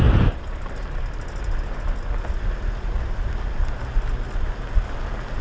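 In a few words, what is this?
vehicle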